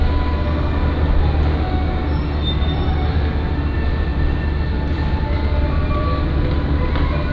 烏崁里, Magong City - In the temple
In the temple, Small village, Traffic Sound
23 October 2014, 17:32